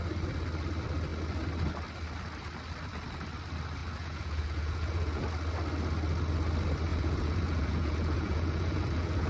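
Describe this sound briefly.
1969 Harley-Davidson generator Shovelhead V-twin running under way, with wind rushing past. The low engine note is strong for the first part.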